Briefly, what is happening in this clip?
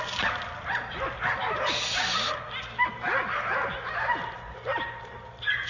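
American bandog mastiff puppy making dog noises throughout while it grips, shakes and tugs a rag bite toy in a tug game, many short pitched sounds one after another.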